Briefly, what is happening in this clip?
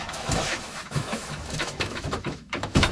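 Cardboard box being carried through a tight doorway and handled: a run of rustles, scrapes and knocks.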